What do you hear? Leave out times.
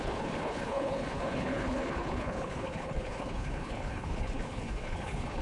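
Indian Railways express train running, heard from on board.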